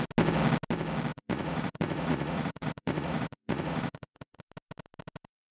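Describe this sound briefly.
A low, steady two-note drone over hiss.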